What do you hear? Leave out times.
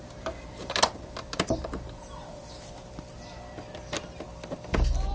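Irregular small clicks and taps of a screwdriver turning a screw into a scooter's plastic front fairing.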